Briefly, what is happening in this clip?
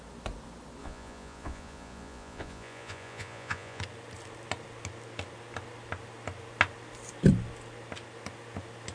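Metal fork docking raw tart-shell dough in a fluted tart pan.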